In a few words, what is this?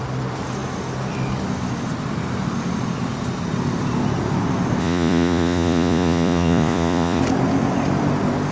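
engine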